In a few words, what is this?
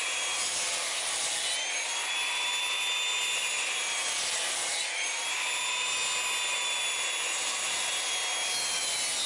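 circular saw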